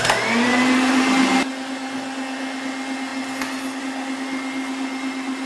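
Electric stand mixer with a wire whisk beating whole eggs: its motor spins up, rising in pitch over the first half second, then runs at a steady hum. About one and a half seconds in it drops to a quieter, even whirr.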